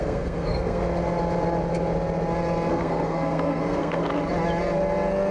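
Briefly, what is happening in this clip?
Four-cylinder race car engine heard from inside the cockpit at racing speed.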